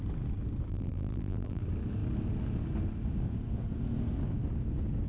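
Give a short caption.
Wind rushing over a helmet-mounted camera's microphone while riding a motorcycle, with the bike's engine running steadily beneath it.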